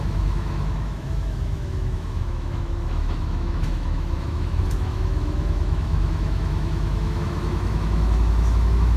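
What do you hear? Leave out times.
Scania N230UD double-decker bus with a five-cylinder diesel, running under way.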